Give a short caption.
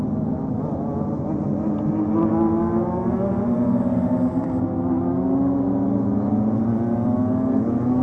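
Legend race car engine, a Yamaha four-cylinder motorcycle engine, running hard at racing speed, its pitch rising and falling.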